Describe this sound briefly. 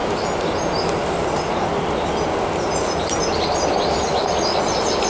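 Steady outdoor background noise with faint, scattered bird chirps and a few small clicks.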